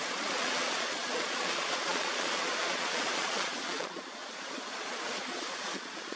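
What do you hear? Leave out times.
Niagara Falls pouring over its brink.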